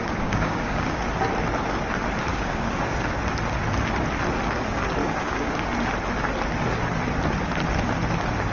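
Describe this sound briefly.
Steady rain pattering.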